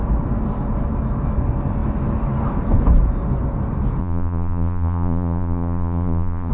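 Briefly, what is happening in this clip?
Car driving, heard from inside the cabin: a steady low rumble of road and engine noise, with a few short thumps.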